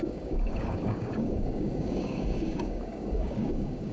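Muffled, steady underwater rumble of moving water, with the low, dull quality of sound picked up by a submerged camera.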